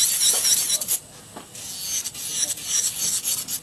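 Electric nail drill with a metal bit grinding the sides of a dip-powder acrylic nail: a high, wavering whine with a rasping rub where the bit touches the nail. The whine drops away briefly a little over a second in and again near the end, as the bit comes off the nail.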